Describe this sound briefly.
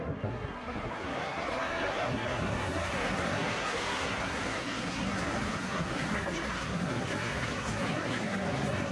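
A train approaching and running past.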